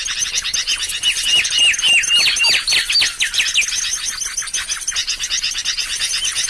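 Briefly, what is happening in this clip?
Mangrove whistler (kancilan bakau) singing as a lure call.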